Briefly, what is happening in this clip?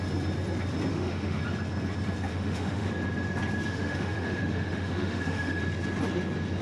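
Loaded freight train passing close by behind Norfolk Southern and CSX diesel locomotives: a dense low rumble with the wheels clattering over the rails.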